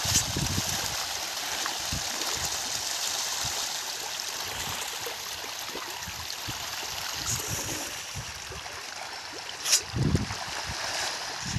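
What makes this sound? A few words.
fish splashing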